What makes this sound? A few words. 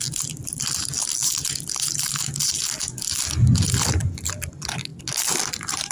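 plastic wrapper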